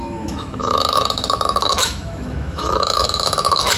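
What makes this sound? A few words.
langur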